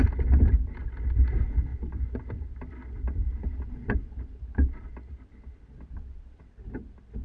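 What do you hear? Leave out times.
Wind rumbling on a mast-top action camera on a sailing kayak.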